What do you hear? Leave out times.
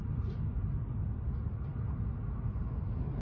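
Kintetsu 80000 series "Hinotori" limited express train running at speed, heard from inside the passenger cabin: a steady low rumble of wheels on rail, with a few faint clicks.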